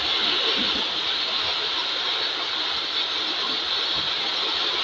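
Steady heavy rain, an even hiss with a low rumble underneath.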